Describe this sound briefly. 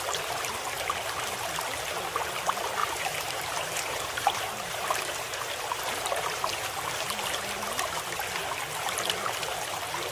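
Steady flow of a stream, water running and trickling with many small splashes, unchanging throughout.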